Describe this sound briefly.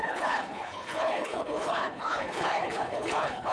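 Concert audience cheering and shouting, many voices at once.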